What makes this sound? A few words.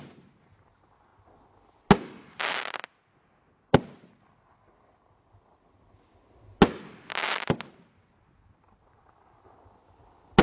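firework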